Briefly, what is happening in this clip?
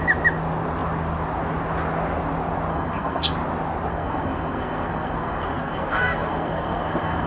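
Yellow-breasted chat singing in separate phrases with long pauses between them.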